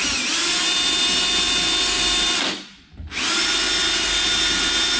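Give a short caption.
Cordless drill driving screws into a sliding patio door's frame, running steadily in three separate runs with short pauses between them.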